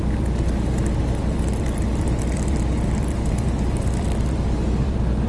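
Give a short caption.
Steady low idle rumble of a parked semi truck's diesel engine, heard inside the cab.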